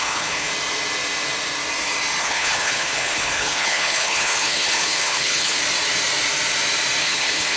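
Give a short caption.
Hand-held hair dryer blowing steadily over a wet watercolour painting to dry it, a rush of air with a faint steady whine. It dips slightly in loudness now and then as it is moved about.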